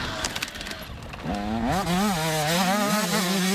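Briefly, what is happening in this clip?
A Husqvarna TC85 two-stroke 85cc motocross bike ridden hard, its engine pitch rising and falling with the throttle.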